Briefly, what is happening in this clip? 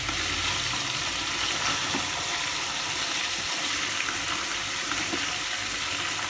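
Marinated chicken drumsticks sizzling in hot oil in a steel wok, being turned with chopsticks; a steady frying hiss.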